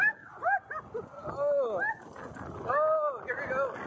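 A woman laughing and letting out long rising-and-falling whoops while riding a spinning wild mouse roller coaster, over a steady rush of wind and track noise.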